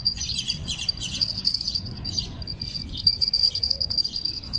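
Insects trilling steadily in one high, unbroken shrill tone, over a continuous low rumble.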